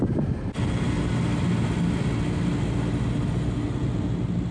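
Steady road and wind noise inside a moving car's cabin, with a faint low engine hum underneath. A few short, louder sounds come in the first half second, and the noise changes abruptly just under a second in.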